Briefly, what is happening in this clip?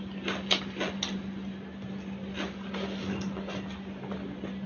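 Fingers mixing and scooping rice against a stainless steel plate.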